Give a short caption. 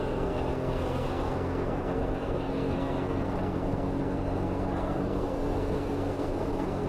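Go-kart engine running steadily at speed, heard from the driver's seat.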